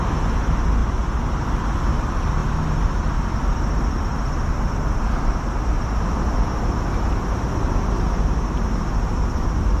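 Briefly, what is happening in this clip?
Steady rumble of city traffic.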